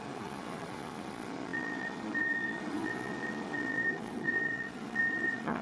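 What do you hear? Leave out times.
Wheel loader's diesel engine running and revving up and down as it works snow.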